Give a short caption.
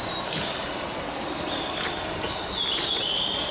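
Forest birdsong: several small birds repeating short high calls and falling phrases. Scattered light snaps and rustles come from bear cubs pawing and gnawing at dead wood on the forest floor.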